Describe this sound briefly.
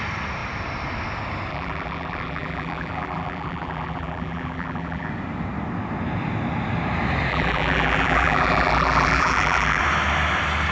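Cessna 172's piston engine and propeller during a touch-and-go.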